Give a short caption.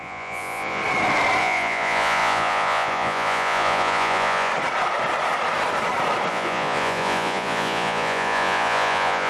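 Class 66 diesel-electric locomotive passing at speed with a freight train of empty flat wagons.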